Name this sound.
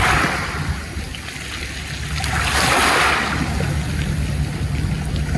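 sea waves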